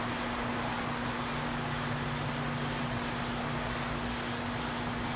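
Honeybees buzzing over an open, full hive: a steady, even hum with wind noise on the microphone.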